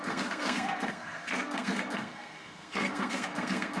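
Incense-stick making machine running: a continuous mechanical clatter, with a sharp clack about every one and a half seconds.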